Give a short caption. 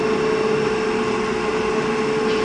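Large electric motor running steadily.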